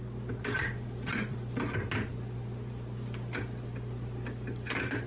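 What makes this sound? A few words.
pistol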